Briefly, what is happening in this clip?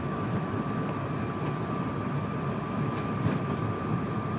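Ride inside a Heathrow ULTra pod, a small battery-electric vehicle on rubber tyres running along its concrete guideway.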